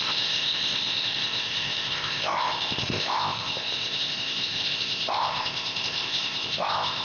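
Night insects such as crickets chirping in a steady, high, pulsing chorus. Four short, lower sounds stand out against it, the first about two and a half seconds in.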